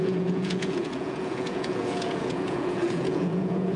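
Airbus A300 jet engines at idle, heard from inside the passenger cabin as the airliner taxis: a steady hum with a few light clicks.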